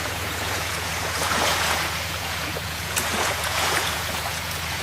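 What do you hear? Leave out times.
Shoreline ambience.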